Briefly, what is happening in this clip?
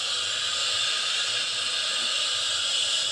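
Recorded DC-9 jet engine start-up played through small PC speakers set inside a model airliner fuselage: the first engine running as a steady, hissing jet whine.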